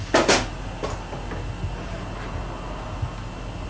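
A sharp double knock about half a second in, then a lighter click, as hard equipment on the workbench is handled, over a steady low hum.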